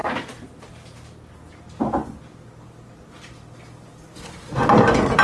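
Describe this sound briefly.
Kitchen handling noises: scattered knocks and clinks of dishes, pots and utensils.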